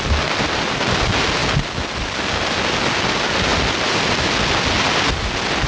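Wind blowing across a camcorder's built-in microphone: a steady rushing hiss with irregular low buffeting thumps.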